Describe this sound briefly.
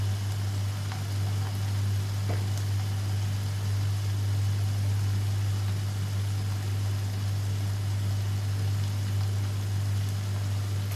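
Thick sambal simmering in a wok over a gas flame, with a few small pops, under a steady low hum and faint hiss.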